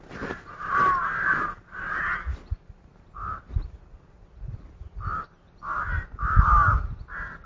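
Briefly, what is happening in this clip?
Crows cawing, a string of about eight to ten short, harsh calls.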